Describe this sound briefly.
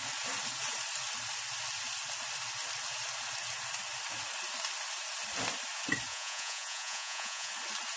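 Beef roast and sliced onions sizzling steadily in hot oil in a stainless steel frying pan, with a few light knocks of a spatula against the pan.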